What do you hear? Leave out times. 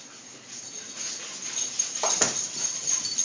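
Dogs scrambling about on a tile floor: many quick clicks of claws on the tiles, with collar tags jingling.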